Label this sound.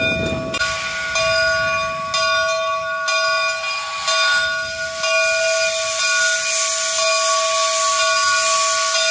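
steam locomotive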